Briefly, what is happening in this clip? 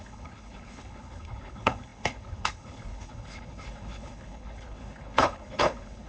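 A few light knocks and scrapes against a mixing bowl as ground split peas are scraped into pholourie flour mix and worked in by hand.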